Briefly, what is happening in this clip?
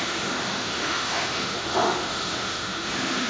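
Steady hiss.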